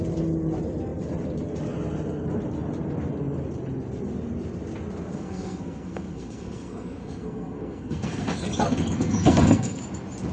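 Interior of a MAZ-105 city bus underway: the engine note falls as the bus slows, then runs on as a steady low drone. From about seven and a half seconds in, louder noisy bursts rise over it, loudest about nine and a half seconds in and again near the end.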